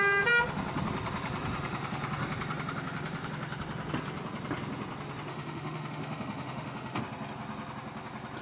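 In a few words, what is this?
locomotive horn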